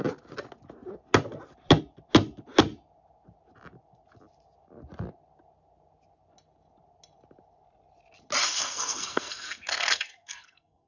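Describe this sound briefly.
Hands rubbing and squeezing a liquid-filled rubber balloon, the rubber squeaking and scraping in short strokes.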